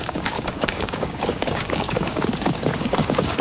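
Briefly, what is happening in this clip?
Horses' hooves clip-clopping steadily as a mounted column moves over the ground.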